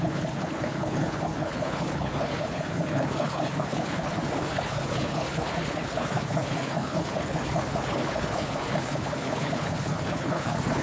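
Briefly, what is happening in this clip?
A boat's engine running steadily: a low, even drone with a fast throb, heard from on board, with rushing wind and water noise over it.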